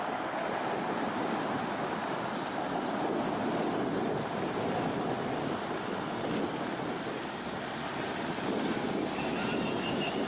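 Steady roar of city traffic, vehicles driving past on a wet road, with wind buffeting the microphone.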